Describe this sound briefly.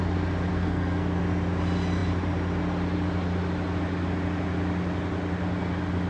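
Steady low diesel drone of a slow-moving passenger train, an unchanging hum with a rushing noise over it.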